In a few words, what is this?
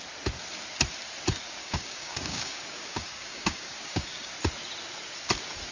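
chopping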